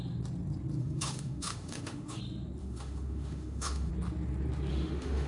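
Close-up eating sounds: irregular crisp crunches and bites of food being chewed, over a steady low background hum.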